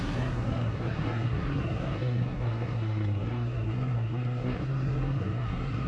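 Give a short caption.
Off-road vehicle engine running steadily.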